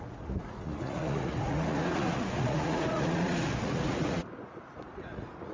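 Wind and water noise on a yacht's open deck, with a voice underneath. It cuts off suddenly about four seconds in to a quieter sound.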